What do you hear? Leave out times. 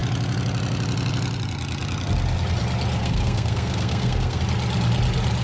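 The Munster Koach hot rod's engine idling as the car rolls slowly, a steady low exhaust rumble throughout.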